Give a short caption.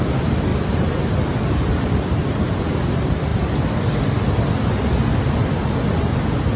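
Muddy floodwater in a swollen river surging past a bridge pier, a steady, dense rush of water noise.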